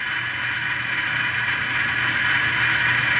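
An N-scale GE Tier 4 GEVO (ET44AC) model's ESU LokSound decoder plays diesel engine sound through the model's tiny speaker as the locomotive crawls in reverse at speed step two. It is a steady low hum with several steady high tones and grows slightly louder.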